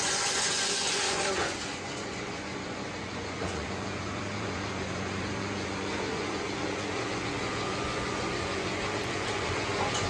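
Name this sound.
sawmill machinery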